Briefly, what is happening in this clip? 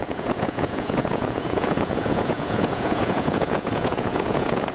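Motorboat under way across open water: the motor runs steadily while wind buffets the microphone heavily.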